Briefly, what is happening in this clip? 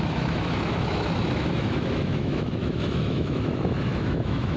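Dense road traffic heard from a motor scooter crawling through a jam: the scooter's own engine plus motorcycles, trucks and a bus running close by, a steady mix.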